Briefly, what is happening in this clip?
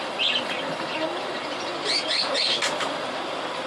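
Steady hiss of aquarium aeration, fine air bubbles streaming up through the tank.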